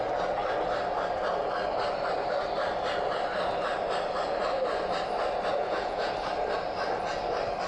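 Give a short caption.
MTH O-scale model train running on the layout.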